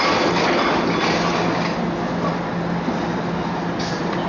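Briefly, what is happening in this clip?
SEPTA Kawasaki light-rail trolley rolling away around a curve on street track.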